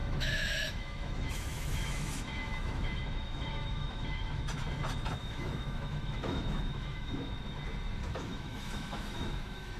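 Narrow-gauge steam locomotive D&RGW 491 and its ten-car train rolling under air brakes as they are brought to a stop: a steady low rumble with a steady high squeal. Two short hisses of air come in the first two and a half seconds, and scattered clicks and knocks follow.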